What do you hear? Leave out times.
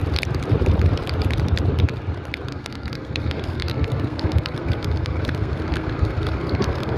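Motorbike engine running while riding, under a steady rumble of wind on the microphone, with scattered light crackles throughout.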